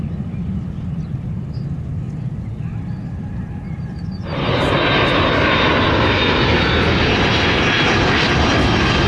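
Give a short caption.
Jet airliner engines on final approach.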